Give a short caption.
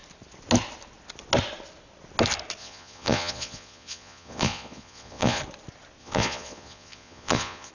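Hand-forged 'Burunduk' axe on a 60 cm handle chopping steadily into a felled log to buck it.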